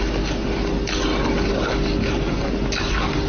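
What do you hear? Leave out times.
Shaved ice being eaten with a metal spoon.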